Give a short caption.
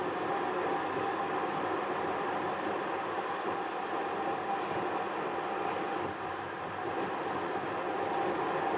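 Steady road noise inside a moving car: tyre rumble and engine hum at cruising speed, picked up by a dashcam.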